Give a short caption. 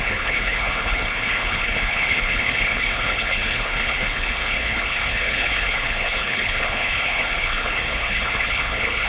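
Steady engine and road hum of a car, heard from inside its cabin, with an even hiss and no changes in level.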